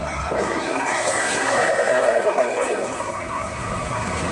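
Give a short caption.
CSX freight locomotive's horn sounding at a grade crossing: a few blasts.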